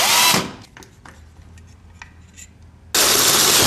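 Cordless drill driving mounting screws for a security camera bracket into a ceiling in two short runs. The first lasts about half a second and spins up with a rising whine; the second starts about three seconds in and lasts about a second.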